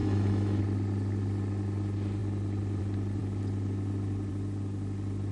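An embalming machine's pump is switched on with a sharp click, and its electric motor starts about half a second later and runs with a steady hum, building pressure to push embalming fluid into the artery.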